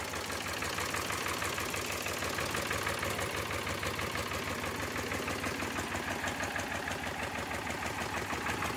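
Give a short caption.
Ford 3000 tractor's three-cylinder diesel engine idling steadily.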